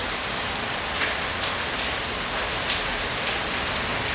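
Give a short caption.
Steady rain falling, with many separate drops ticking on nearby surfaces.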